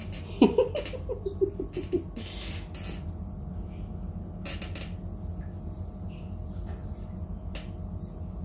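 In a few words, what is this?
whine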